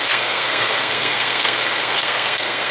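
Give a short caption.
Steady background hiss with a handful of light, sharp clicks scattered through it; the engine is not yet running.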